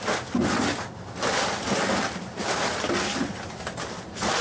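Crumpled packing paper rustling and crackling in uneven crinkles as it is pulled out of a parcel and tossed onto a pile, with a louder rustle near the end.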